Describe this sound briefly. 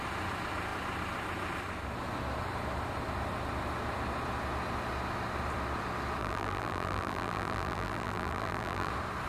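Heavy diesel engines running steadily: a low, even engine hum with no sudden events.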